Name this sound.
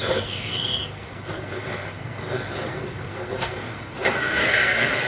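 pencil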